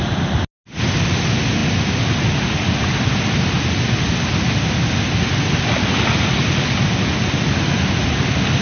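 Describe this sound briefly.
Steady rushing of river water pouring over a weir's spillway gates and churning downstream, a continuous noise without a beat.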